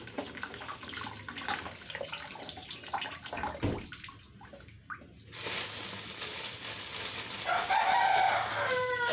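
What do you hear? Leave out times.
Tap water running from a hose into a pot of soapy water, with splashing and sloshing as fruits are scrubbed and rinsed in it by hand.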